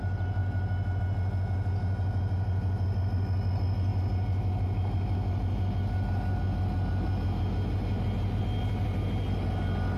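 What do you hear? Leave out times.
HGMU-30 diesel-electric locomotive's diesel engine running at close range: a loud, steady, low drone with a steady whine above it.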